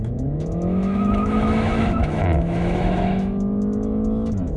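Renault Mégane RS's 1.8-litre turbocharged four-cylinder held at about 2,500 rpm on launch control, then released at full throttle: the revs climb hard, drop at a quick upshift of the dual-clutch gearbox about two seconds in, climb again, and drop at a second upshift near the end.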